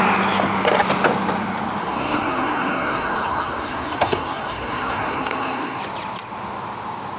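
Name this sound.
car door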